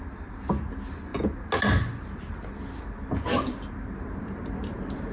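A metal spoon knocks against a stainless steel saucepan a few times as cubed cassava is spooned in. The loudest knock comes about two seconds in and rings briefly.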